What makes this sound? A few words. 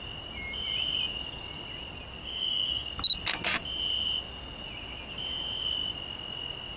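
camera shutter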